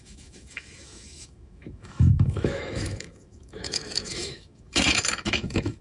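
Small plastic and die-cast toy car parts being handled and fiddled with by hand: irregular rustling, scraping and clicking, loudest in a short cluster about four and a half seconds in.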